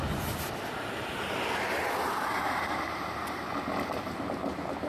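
Road traffic driving over the crossing: cars and a motorcycle passing, with tyre noise that swells and fades about two seconds in.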